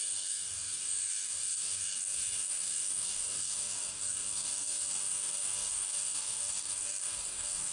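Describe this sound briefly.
A steady electric buzz, like a small motor running: a low hum with a bright, high-pitched edge that goes on without a break.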